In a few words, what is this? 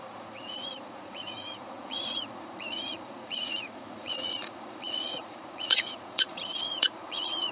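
kestrel chick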